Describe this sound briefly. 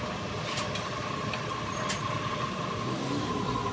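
Crankshaft grinding machine running with a crankshaft turning against the grinding wheel under coolant.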